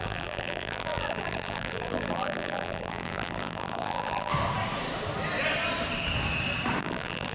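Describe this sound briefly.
Rubber dodgeballs being thrown, thudding off players and bouncing on the court floor, several sharp hits scattered through, in a large indoor sports hall. Players are shouting and chattering throughout.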